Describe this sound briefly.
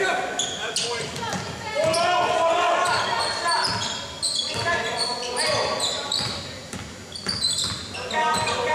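Basketball game in a large gym: a ball bouncing on the hardwood court, shoe squeals and voices echoing through the hall.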